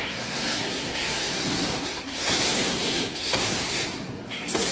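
Small hobby robot's geared drive motors whirring as it runs along the track, the sound shifting a few times as it changes speed or turns.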